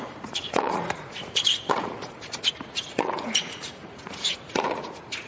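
Tennis rally on a hard court: a string of sharp racket strikes and ball bounces, a strong hit a little more than once a second, with the players' footsteps on the court.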